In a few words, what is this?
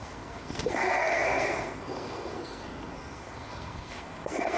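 breathing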